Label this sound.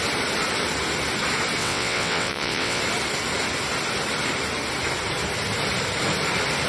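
rain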